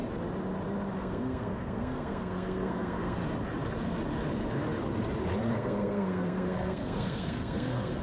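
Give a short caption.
Yamaha stand-up jet ski's engine running hard at speed, its note rising and falling again and again as the throttle is worked, over a constant rush of water.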